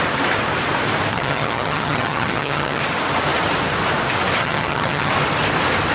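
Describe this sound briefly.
Steady heavy rain falling, a dense, even hiss with a few low swells underneath.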